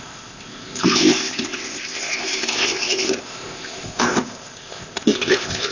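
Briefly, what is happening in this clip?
Water poured from a glass jug into a 5-litre ribbed glass jar, in two long pours with the pitch rising as the jar fills.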